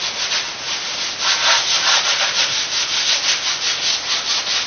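Damp sponge rubbing acrylic paint onto a gesso-textured canvas in quick, repeated scrubbing strokes, several a second.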